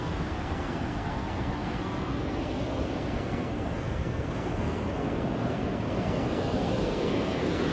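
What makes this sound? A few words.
wind noise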